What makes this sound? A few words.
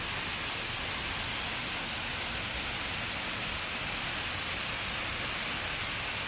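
waterfall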